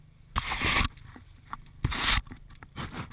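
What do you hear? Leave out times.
Loud scrapes and knocks from the camera being picked up and handled.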